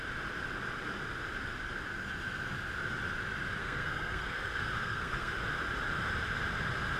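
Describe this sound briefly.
Steady rush of wind and road noise picked up by a GoPro mounted on a moving bike, with a constant higher hiss over a low rumble and little change throughout.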